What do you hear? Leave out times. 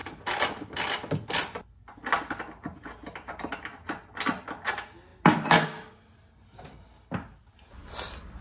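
Hand ratchet with a T40 Torx socket clicking through repeated short back-and-forth strokes as it drives bed anchor-point screws, with a couple of brief pauses between runs.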